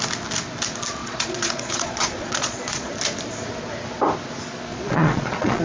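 Stickerless MF3RS 3x3 speedcube being turned quickly by hand: a fast run of light plastic clicks, about five a second, through the first two-thirds. Two louder knocks follow near the end, the second one the loudest.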